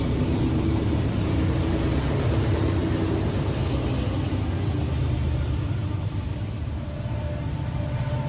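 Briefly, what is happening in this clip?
Diesel locomotive passing close by: a loud, steady, low engine rumble.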